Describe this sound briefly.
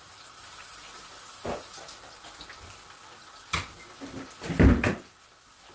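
Scattered household knocks and thumps, about six in all.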